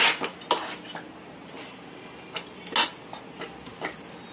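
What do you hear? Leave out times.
A metal spoon scraping and clinking against a vessel in irregular bursts of rapid clicks and scrapes, with quiet gaps between them.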